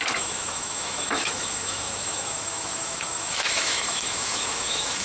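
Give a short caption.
A steady high-pitched hiss with a thin whine, broken by several short sharp clicks and knocks.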